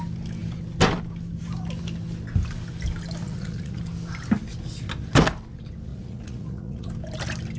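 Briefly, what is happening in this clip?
Whole walleye being laid into an iced cooler, giving a few wet knocks and slaps against ice and plastic.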